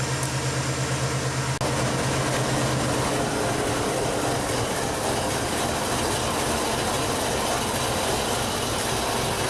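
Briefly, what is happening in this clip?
Diesel-electric locomotives running close by, led by a GE ES43BBI, with a steady low engine hum.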